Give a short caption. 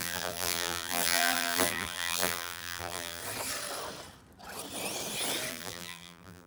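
Arrma Infraction RC car's brushless electric motor whining up and down as it is driven on loose dirt, with the tires spraying and crunching dirt and gravel and a few sharp knocks from the chassis hitting the ground.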